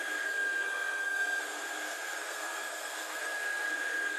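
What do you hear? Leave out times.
Corded electric drill mounted in a homemade plywood drill press, running at speed with a steady high whine while drilling holes in plywood.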